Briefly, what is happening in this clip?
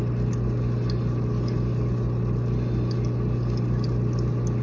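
Aquarium pump humming steadily, with faint scattered ticks and a couple of soft knocks.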